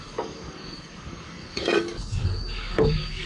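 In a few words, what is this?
grill tongs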